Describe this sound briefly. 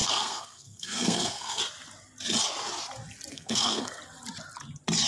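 Sugar and ghee boiling and sizzling in an iron karahi.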